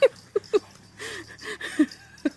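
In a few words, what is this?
dog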